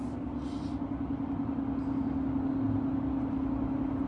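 Steady car cabin noise: a low rumble of road and engine with a constant hum, heard from inside a car. Two brief soft hisses come in the first second.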